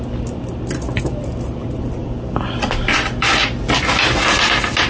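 Costume jewelry being handled: light clicks and rustling as necklace chains and beads are moved, growing into a run of small clinks in the second half.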